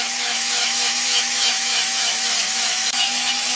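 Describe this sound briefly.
Hand-held electric angle grinder with a sanding disc running continuously, a steady motor whine over the hiss of the abrasive, as it sands the wooden machete handle.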